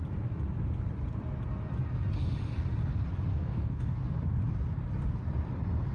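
Steady low rumble of a car's engine and tyres on the road, heard from inside the cabin while driving, with a brief rush of hiss about two and a half seconds in.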